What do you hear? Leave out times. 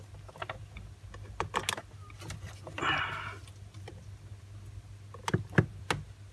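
Scattered light clicks and taps as multimeter test probes and their leads are handled and touched against the screw terminals and plastic of a heating system wiring centre.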